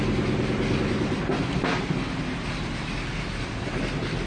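An engine running steadily, fading away a little past two seconds in, with two sharp knocks close together about one and a half seconds in.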